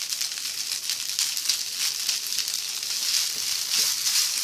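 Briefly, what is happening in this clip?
Spicy fried rice sizzling in a nonstick frying pan on a portable gas burner as it is stirred with a spatula.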